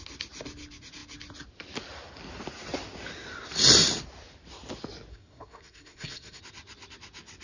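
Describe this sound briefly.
Coloured pencil rubbing back and forth on colouring-book paper in quick, quiet strokes.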